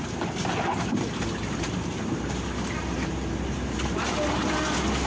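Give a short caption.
Water splashing and sloshing in a tank as large catfish thrash and are scooped out with a landing net.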